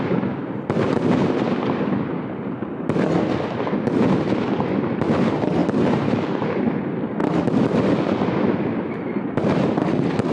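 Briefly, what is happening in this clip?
Two Hoops Pyrotechnik "Leos Beautiful Night" category F3 firework batteries fired side by side, launching shots that rise with gold tails.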